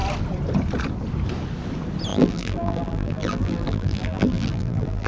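Wind rumbling on the microphone over small waves lapping against a plastic kayak hull, with scattered light clicks of hands handling fishing tackle.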